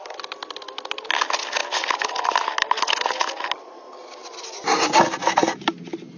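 Crackling and scraping of dry soil being dug and worked by hand, with a faint steady whine underneath in the first half. About four and a half seconds in, a louder, heavier scrape as a plastic pipe is pushed into a hole in the earth.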